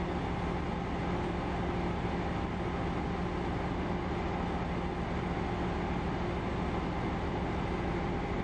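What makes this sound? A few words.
diesel locomotive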